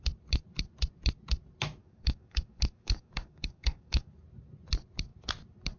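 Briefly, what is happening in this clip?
Lego Technic plastic pins and beams clicking as they are pressed and snapped together by hand.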